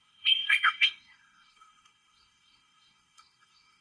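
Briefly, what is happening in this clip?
Stripe-throated bulbul singing.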